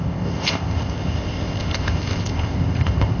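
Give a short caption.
Low steady rumble aboard a small inflatable boat on the water.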